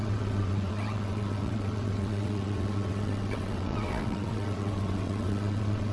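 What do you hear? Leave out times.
Electric bakery dough machinery running with a steady low hum.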